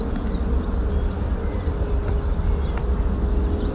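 A flying insect buzzing close to the microphone: a steady hum that breaks off briefly near the end, over a low rumble.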